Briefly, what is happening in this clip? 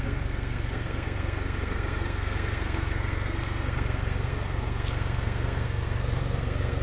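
MAN 12.220 truck's diesel engine idling steadily, heard from inside the cab: an even low rumble with no change in revs.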